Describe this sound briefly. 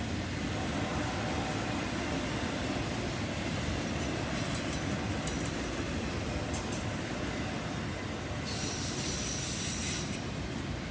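Double-stack intermodal well cars of a freight train rolling past with a steady rumble.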